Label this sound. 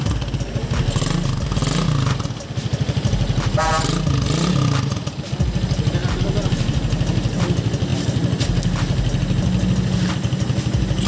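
motorcycle engine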